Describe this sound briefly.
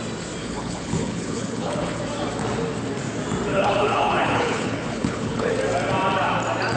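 Basketball being dribbled on a hardwood gym floor during a game, with players shouting and short high squeaks, all echoing in a large hall.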